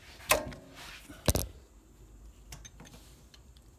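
Open-end wrench knocking against the fill plug and metal housing of a hydrostatic transmission as the plug is loosened: a sharp knock about half a second in, a louder one about one and a half seconds in, then a few faint ticks.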